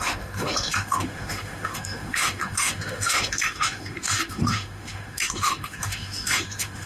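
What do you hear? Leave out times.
Close-up eating sounds: wet chewing and smacking of seblak's soft, sauced crackers and crisp cucumber slices, with many quick clicks and squelches.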